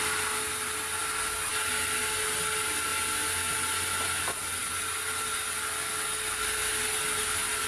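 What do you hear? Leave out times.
Large band sawmill running with a steady high whine, its blade ripping lengthwise through a log with a dense hiss.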